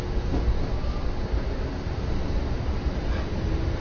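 Kintetsu 2050 series commuter train running, heard from inside the car: a steady low rumble of wheels on rail, with a few faint clicks.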